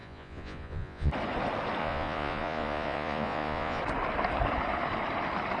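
Steady rush of running stream water. It is quieter for the first second, then comes in louder and holds steady from a sharp knock a little over a second in.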